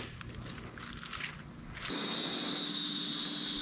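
Footsteps on dry leaf litter, a few faint scuffs. About two seconds in, a steady high-pitched buzzing hiss sets in suddenly and holds.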